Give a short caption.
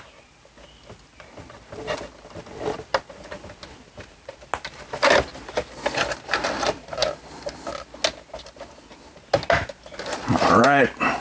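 Scattered faint clicks and rustles of plastic electrical connectors and wiring being handled and plugged into the back of a car's dashboard screen.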